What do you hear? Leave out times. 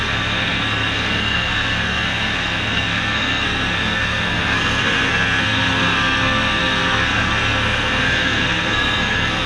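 Rotax 912 iS Sport flat-four engine and propeller of an F6 Hydran amphibious light aircraft in flight, heard from inside the cabin as a steady drone.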